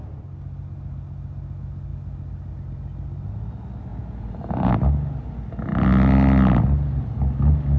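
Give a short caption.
Heavy truck's diesel engine running at a steady low idle.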